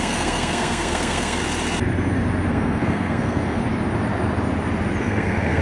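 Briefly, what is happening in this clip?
Cadillac Gage V100 armored car's engine running.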